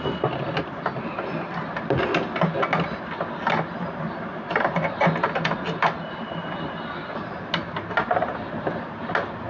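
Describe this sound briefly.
Irregular small metallic clicks and taps as the hook-race parts of an Usha Stitch Magic sewing machine are fitted back into place around the bobbin area by hand.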